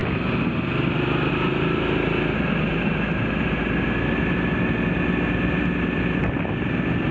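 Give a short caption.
Wind rushing over the microphone of a moving motorcycle.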